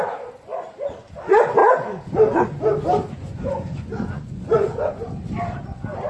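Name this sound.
dog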